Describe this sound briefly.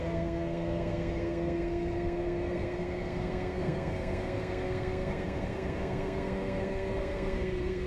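BMW S1000RR inline-four engine under way at steady revs. Its pitch creeps slowly up for most of the time.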